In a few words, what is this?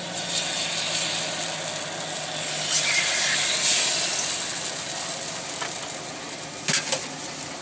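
sizzling batter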